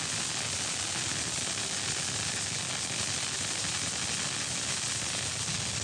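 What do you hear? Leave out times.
Black Cat Wild Card 500-gram firework fountain spraying sparks with a steady hiss.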